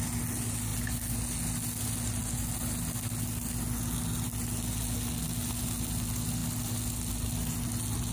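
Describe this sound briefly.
Steady sizzling of food in a hot pie iron sprayed with cooking oil.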